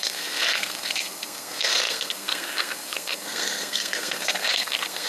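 Small irregular metallic clicks, scrapes and rustles as a fencing reel's coiled steel spring is wound by hand, clockwise, back into the spring-pack housing of an upright reel.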